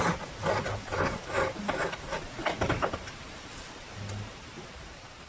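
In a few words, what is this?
screwdriver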